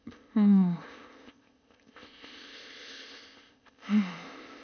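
A woman hums 'mmm' twice with her mouth closed, in enjoyment, while chewing a red-caviar sandwich. Each hum is short and falls in pitch, one about half a second in and one near the end. Between them comes a long breath out through the nose, with a few faint chewing clicks.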